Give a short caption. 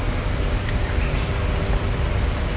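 Steady, high-pitched drone of insects, crickets or cicadas, over a low rumble.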